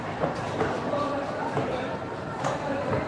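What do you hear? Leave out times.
Indistinct voices of a busy market hall with a handful of sharp, irregular knocks: a long knife blade meeting a wooden chopping block as fresh tuna is sliced.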